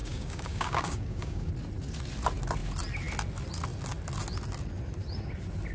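Dry sand-cement chunks crumbling in the hands, with an irregular run of gritty crackles as pieces break off and sand trickles into a plastic bucket.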